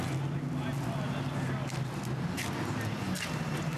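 A car engine running, with indistinct voices of people in the background.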